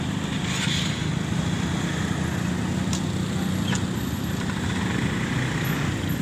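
A motor running steadily with a low hum, with two faint clicks in the middle.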